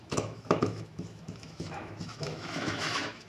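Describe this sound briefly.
Hand screwdriver driving small screws into the metal back cover of a 12-watt 6-inch LED panel light, with irregular clicks, scrapes and knocks as the screws turn and the housing is handled.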